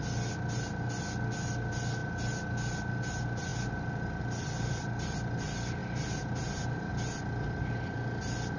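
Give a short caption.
Airbrush spraying lacquer paint.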